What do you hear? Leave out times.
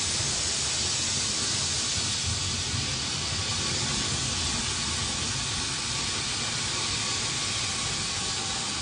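Steady, loud hiss inside the cab of a moving locomotive, strongest in the upper range, with the train's running noise faintly underneath.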